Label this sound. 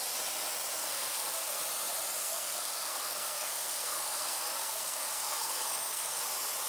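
vacuum cleaner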